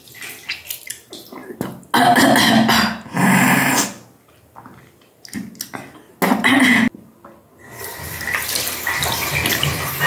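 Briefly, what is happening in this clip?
A woman retching and gagging over a sink in about six bouts, deliberately bringing up undigested food in the yogic vyaghra kriya, with liquid splashing into the basin.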